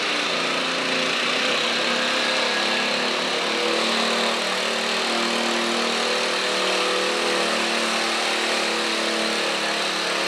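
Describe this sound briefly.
Stock garden tractor engine running hard and steady under load as it drags a stoneboat pulling sled across a dirt track.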